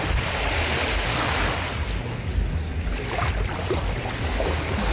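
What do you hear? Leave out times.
Sea waves washing onto a shore.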